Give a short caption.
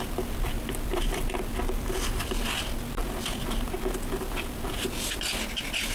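Pink kinetic sand being scraped and crumbled with a thin plastic stick around a plastic mould, giving soft scratching and crackling.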